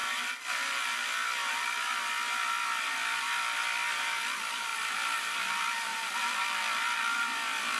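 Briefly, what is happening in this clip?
Corded drill converted to run on an 18-volt Makita battery, boring a 3.5 cm hollow core bit into a concrete block, the bit grinding through the concrete.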